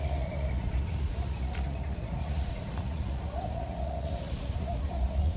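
Low, hooting animal calls repeated several times over a steady low rumble, with a thin high whine running through and a single sharp click about two seconds in.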